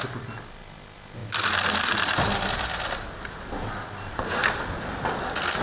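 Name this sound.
camera shutter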